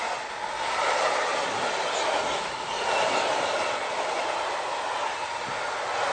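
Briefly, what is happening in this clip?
Long electric-hauled freight train passing close by.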